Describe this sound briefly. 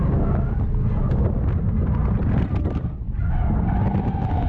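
Subaru BRZ's flat-four engine running hard, heard from inside the cabin, while the tyres squeal in several long drift slides with short breaks between them.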